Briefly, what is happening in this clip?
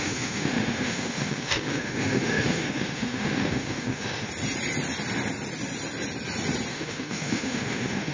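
Freight train of open gondola wagons rolling past close by: a steady rumble and hiss of steel wheels on the rails.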